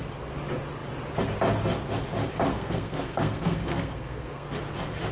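Bottle gourd being grated by hand on a metal grater: short scraping strokes about once a second, over a faint low steady hum.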